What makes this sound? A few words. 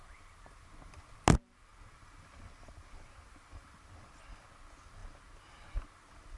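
footsteps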